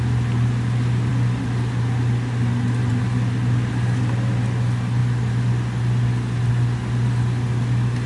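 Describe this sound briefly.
Steady low mechanical hum, like a room fan, runs throughout.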